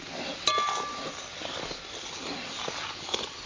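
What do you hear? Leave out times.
Tamarind chutney boiling and hissing in a metal kadai while a metal spatula stirs it.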